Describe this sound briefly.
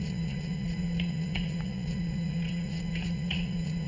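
Steady low electrical mains hum.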